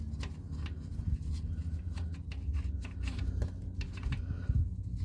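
A gloved hand refitting the fill plug on a Smart car's transmission case: scattered small clicks and rustles of handling, over a low steady rumble.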